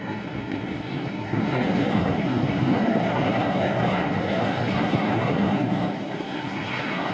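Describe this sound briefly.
Boeing 737 airliner's jet engines at takeoff power during the takeoff roll.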